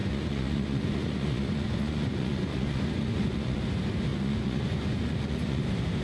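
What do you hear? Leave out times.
Steady cabin noise inside a twin-turbofan Embraer E170 airliner on approach to landing: an even, low rumble of engines and airflow with a faint steady hum, unchanging throughout.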